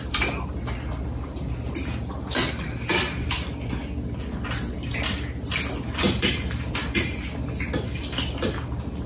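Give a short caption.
Forks clicking and scraping against dinner plates during a meal, in scattered irregular taps of varying loudness.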